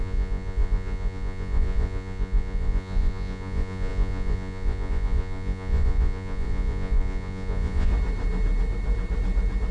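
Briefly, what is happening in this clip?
Hankai Tramway tram standing at a stop, its onboard equipment running with a steady low hum and rumble.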